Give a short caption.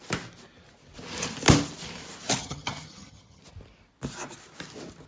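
Cardboard flaps of a boiler box being pulled open by hand and the plastic bags of fittings inside crinkling.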